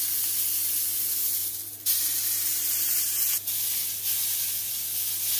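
Steak sizzling in a hot ridged griddle pan as it is held upright on its edge with tongs to sear the edge: a steady hiss that dips briefly twice.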